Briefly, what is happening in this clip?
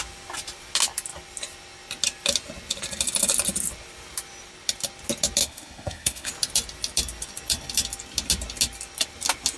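Small screwdriver undoing the screws on the back of a graphics card: runs of light, quick clicks from the tool and the tiny screws.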